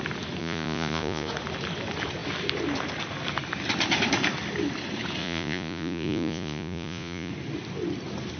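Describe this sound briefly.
Domestic pigeons cooing, with short flurries of rapid wing flapping as they bathe in a rainwater puddle.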